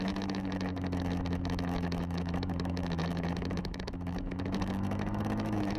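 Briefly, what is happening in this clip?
Engine of a vehicle carrying the camera behind the skater, running steadily with its pitch slowly rising and falling as the speed changes, over a rush of wind and road noise.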